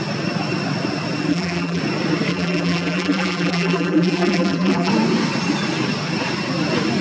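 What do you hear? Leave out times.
Steady outdoor background noise: a constant high-pitched drone over a low, shifting murmur, with a few faint clicks.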